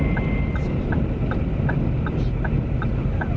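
Pickup truck cabin while driving: steady engine and road rumble, with a turn-signal clicker ticking about two to three times a second. A steady high tone stops about half a second in.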